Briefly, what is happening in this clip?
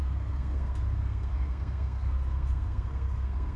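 Tour boat's engine running with a steady low rumble while under way.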